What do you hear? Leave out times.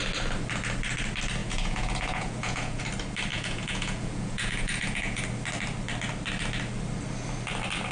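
Typing on a custom mechanical keyboard with a GK68XS aluminium case, lubed SP-Star Meteor White switches and dye-sub PBT keycaps: a fast, dense run of keystroke clacks.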